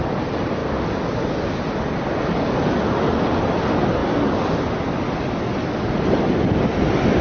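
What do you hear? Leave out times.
Strong wind of a dust storm buffeting the microphone, with sea surf against the breakwater underneath.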